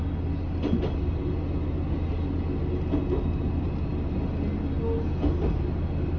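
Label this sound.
diesel railcar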